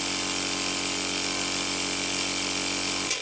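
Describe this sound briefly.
Brass New Waat NW01 rocking-piston model engine running fast on compressed air from a small low-pressure compressor, a steady mechanical whirr.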